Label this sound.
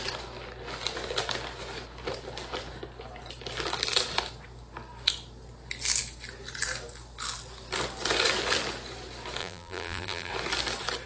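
chewing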